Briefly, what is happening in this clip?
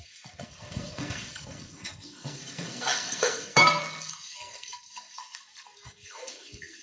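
Tap water running into a stainless steel sink while dishes and plastic bowls are rinsed by hand, with splashing and bowls knocking together.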